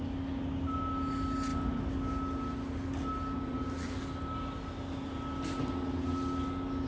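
Steady low mechanical hum on one pitch over a low rumble, with a faint higher tone that comes and goes from about half a second in.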